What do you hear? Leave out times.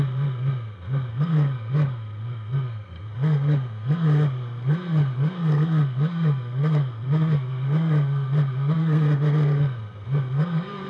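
Race motorcycle engines on a starting grid, led by the Honda 600 that carries the camera.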